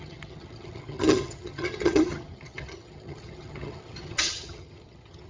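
A pressure cooker's metal lid being fitted and closed: clattering knocks about a second and two seconds in, then a short sharp scrape a little past the middle.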